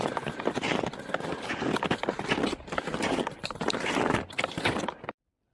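Snowshoes crunching on packed snow in a walking rhythm of irregular crunches and clicks, cutting off abruptly a little over five seconds in.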